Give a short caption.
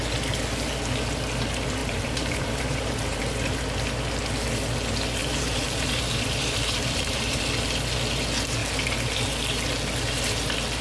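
Pork pieces frying in oil in a nonstick pan: a steady sizzle with many small crackles throughout.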